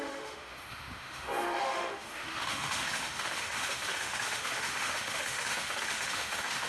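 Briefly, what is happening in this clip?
Electric passenger trains at stations.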